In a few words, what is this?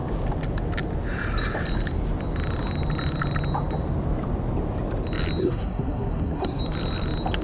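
fishing reel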